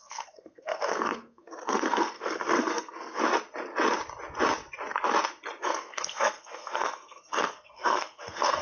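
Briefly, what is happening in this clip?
Close-miked biting and chewing of soft ice chunks coated in matcha powder: a dense run of crisp crunches, one after another.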